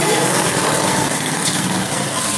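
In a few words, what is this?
motorcycle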